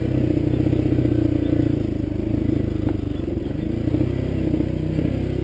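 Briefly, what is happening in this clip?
Honda dirt bike engine running under changing throttle while riding a rough trail.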